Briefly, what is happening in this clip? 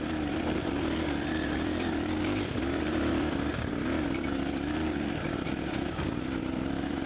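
Dirt bike engine running at a fairly even throttle while the bike is ridden along a trail, heard up close from on board the bike.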